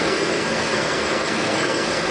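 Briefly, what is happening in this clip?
Twin-cylinder Worsley Mesnes steam winding engine running through a wind: a steady mechanical noise with a few brief knocks.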